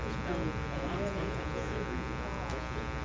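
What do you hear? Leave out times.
Steady electrical buzz with many even overtones, running without a break under the faint, indistinct murmur of people talking in the room.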